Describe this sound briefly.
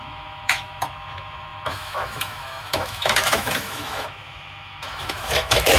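The tape mechanism of an opened LG EC290W VHS VCR working as a cassette comes out: irregular mechanical clicks and clatter.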